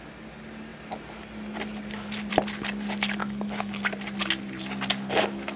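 Close-miked eating sounds: wet smacking, chewing and slurping as a person eats king crab meat dripping with a white dipping sauce, over a steady low hum. The clicks and smacks come thicker from about a second in, and the loudest comes near the end.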